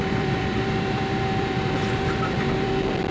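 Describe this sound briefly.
GE90-115B turbofan of a Boeing 777-300ER running at takeoff thrust, heard from the cabin beside the engine: a loud, steady rushing noise with two strong steady fan tones.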